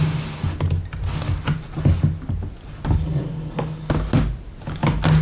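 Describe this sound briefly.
Handling of a thin acetate plate wrapped in aluminium foil over a plastic tub.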